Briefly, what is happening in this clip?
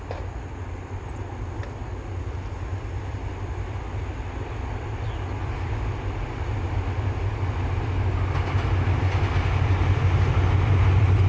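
Class M11 (WDG4D) diesel-electric locomotive approaching and passing.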